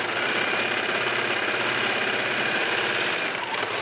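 Serger (overlock machine) running at a steady fast speed as it stitches binding onto a knit neckline, stopping abruptly near the end.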